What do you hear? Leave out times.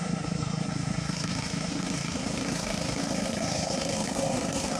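Riding lawn tractor's engine running steadily.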